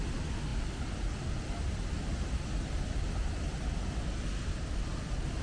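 A waterfall rushing steadily into its plunge pool: an even, unbroken noise with a heavy low rumble.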